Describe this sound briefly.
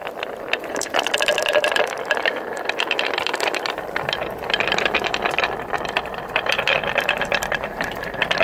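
Many glass marbles rolling and clattering down a Haba wooden marble run, knocking on the wooden wavy track.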